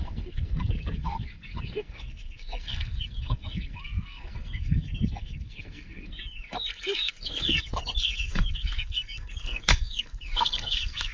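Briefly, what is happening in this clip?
Chickens clucking.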